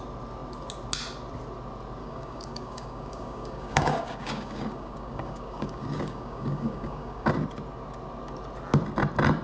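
Metal scraper blade prying and scraping at a solar panel siliconed into a plastic solar post light cap, with scattered clicks and knocks as the blade works the seal; the sharpest knock comes a bit after three seconds in, and several more come near the end.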